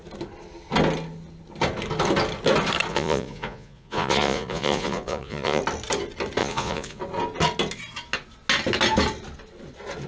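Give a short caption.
Metal parts in the burner compartment of a gas water heater being handled.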